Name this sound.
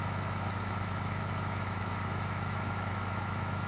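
engine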